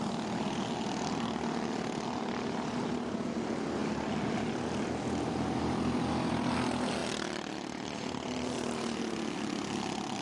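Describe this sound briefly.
Engines of two racing mini pickup trucks running hard around an oval, close together.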